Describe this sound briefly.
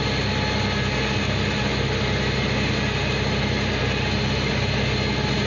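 Tractor engine running steadily while pulling and driving a round baler through a hay field, the baler's pickup and chamber turning with it; the sound holds at an even pitch and level, with a steady whine over the engine.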